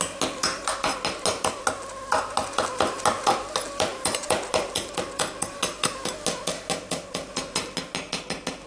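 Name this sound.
crackling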